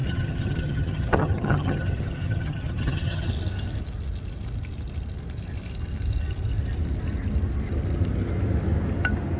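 Steady sizzling hiss from a frying pan of hot butter and herbs on a portable butane stove.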